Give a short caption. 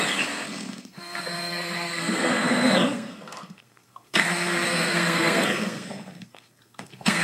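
Handheld immersion blender pureeing cooked green tomatoes and onions in a slow cooker.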